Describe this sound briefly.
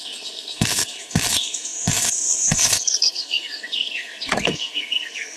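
Small birds chirping and singing without a break.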